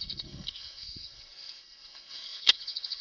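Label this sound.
animal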